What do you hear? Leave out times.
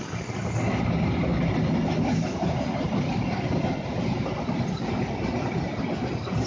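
Diesel locomotive hauling a container freight train: its engine hum grows louder as it approaches.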